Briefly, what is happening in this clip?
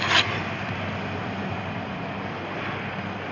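A plastic motorcycle fairing being handled and turned over by hand: scattered knocks, clicks and scrapes of the shell and its fittings, with some rustling, over a steady low hum.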